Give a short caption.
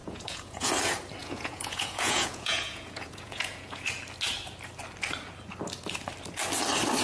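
A person eating a bowl of rice mixed with braised beef, tofu and pickled vegetables, with chewing and crunching and light clicks of wooden chopsticks against the brass bowl. Several louder noisy bursts come as food is shovelled from the bowl's rim into the mouth.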